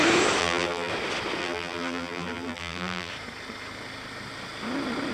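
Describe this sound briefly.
BMW G650GS single-cylinder motorcycle engine under way, its pitch rising and falling as the throttle opens and closes.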